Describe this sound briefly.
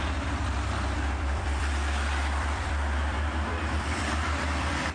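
Road traffic: cars and vans driving past one after another, each swelling and fading, over a heavy low rumble.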